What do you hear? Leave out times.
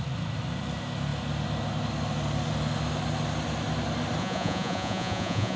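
Diesel engines of a line of trucks and cars labouring up a hill, growing louder as a loaded Hino truck comes close.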